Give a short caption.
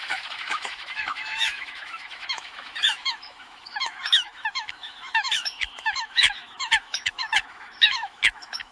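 Eurasian coots calling: many short, sharp, honking calls, rapid and overlapping like a flock.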